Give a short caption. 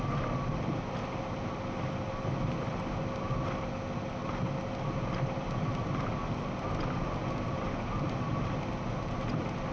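Box truck cruising at about 68 mph on wet pavement, heard from inside the cab: a steady rumble of engine and road noise with the hiss of tyres on the wet road.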